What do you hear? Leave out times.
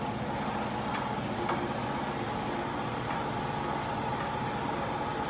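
A machine running steadily with a low hum, with a few knocks and clanks over it.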